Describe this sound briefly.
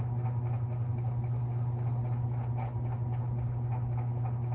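A steady low mechanical hum.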